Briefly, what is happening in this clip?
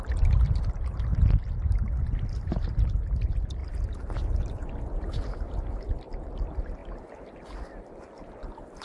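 Spring meltwater stream running and gurgling over ice and slush.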